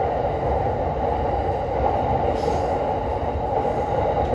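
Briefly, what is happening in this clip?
Train running, heard from inside the passenger car: steady rumble of wheels on the rails with a constant mid-pitched whine.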